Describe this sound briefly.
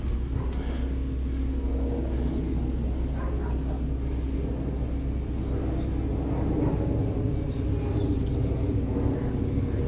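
Steady hum of a pressure washer's engine running, under the hiss of a spray wand wetting a wooden fence with oxalic acid solution to brighten the wood.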